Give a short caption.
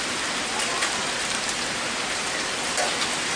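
Heavy rain falling, a steady even hiss.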